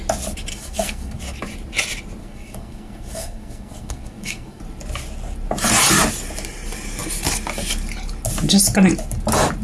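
Paper being handled and slid about on a table with small clicks and rustles, and one short, louder cut of a paper trimmer's blade through the paper about five and a half seconds in.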